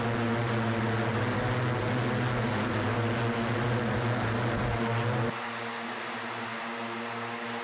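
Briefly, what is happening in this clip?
Eight electric propellers of the SkyDrive SD-03 flying car running in hover: a steady, loud propeller hum made of several stacked pitched tones.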